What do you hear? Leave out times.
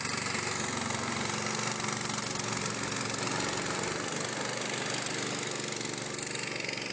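Small motor boat engine running steadily.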